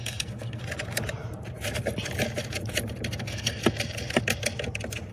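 Quick, irregular small clicks and rattles of hands handling a plastic side-mirror assembly and the socket set beside it, with one sharper click about three and a half seconds in.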